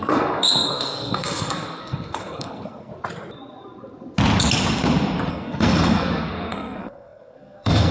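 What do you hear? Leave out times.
Table tennis ball being struck back and forth between rackets and table in several short rallies, each a quick run of sharp clicks with brief pauses between points. The clicks echo in the hall.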